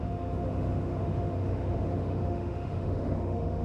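KTM 1090 Adventure R's V-twin engine running at a steady cruising speed on the open road, its pitch holding constant, with wind rush over the rider.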